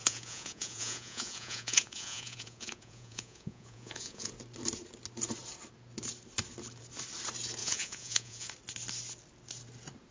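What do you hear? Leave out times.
A sheet of origami paper being folded and creased by hand: irregular rustling and crinkling in short bursts, with crisp scraping as the folds are pressed flat.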